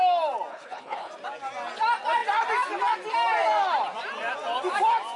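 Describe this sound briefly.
Many voices talking and shouting over one another.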